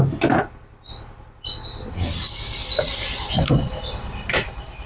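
Knocks and handling noise as a hand-held marble cutter, not running, is moved and turned over on a wooden plank bench: a few sharp knocks, with light rustling in between. Short high bird chirps repeat throughout.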